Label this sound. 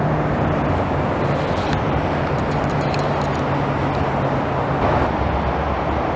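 traffic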